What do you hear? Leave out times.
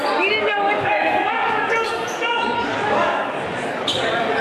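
Basketball bouncing on a hardwood gym floor in short, sharp thuds, over constant chatter and calls from many voices in a large hall.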